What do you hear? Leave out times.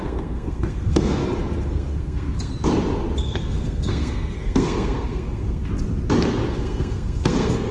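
Tennis rally in a reverberant indoor hall.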